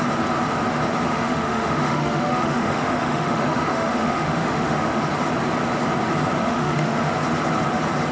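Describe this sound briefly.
Met One CNC-1104 condensation nucleus counter running while it counts: a steady mechanical hum carrying several steady tones.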